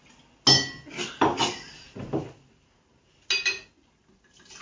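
Dishes and utensils clattering: a run of sharp clinks and knocks in the first half, then a brief pair about three and a half seconds in.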